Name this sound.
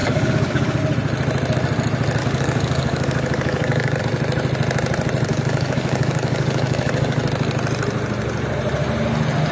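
scooter engine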